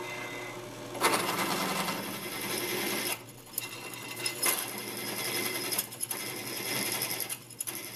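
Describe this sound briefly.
Drill press running with a 27/64-inch twist drill boring a metal plate. There are louder spells of cutting noise as the bit feeds in, and brief drops as it is backed out to clear the chip.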